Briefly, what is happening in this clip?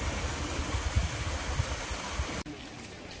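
Steady rush of a shallow mountain stream spilling over a small stone cascade, with a low wind rumble on the microphone and faint voices of passing hikers.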